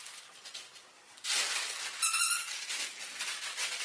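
A five-week-old puppy gives a short, high, wavering squeal about two seconds in, over the rustle of puppies scrambling on quilted bedding that starts just before it.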